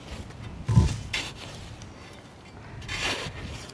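Small hand spade digging in dry sandy soil to open a pocket gopher tunnel: the blade scrapes through the dirt, with a sharp thump about half a second in and a longer scrape of soil near the end.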